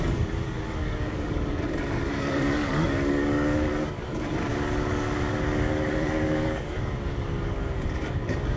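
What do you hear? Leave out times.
Yamaha DT 125X's single-cylinder two-stroke engine under way, its pitch rising again and again as it accelerates and dropping back at gear changes or when the throttle closes.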